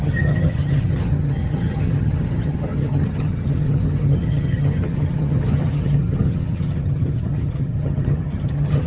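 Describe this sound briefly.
Cabin noise of a Belkommunmash BKM 802E low-floor tram under way: a steady low rumble of wheels on rail, with a faint high steady whine running through it.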